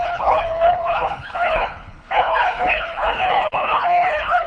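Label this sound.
hound pack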